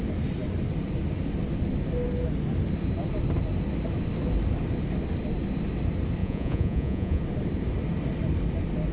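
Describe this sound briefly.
Jet airliner cabin noise while taxiing: a steady low rumble of the engines at idle and the aircraft rolling over the pavement.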